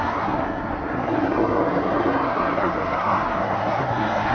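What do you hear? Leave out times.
Motorway traffic: a steady rush of tyre and engine noise from passing lorries and cars, swelling slightly as a DAF XF articulated lorry draws nearer.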